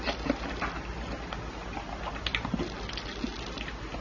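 A man chewing a mouthful of food: faint, scattered small mouth clicks and smacks.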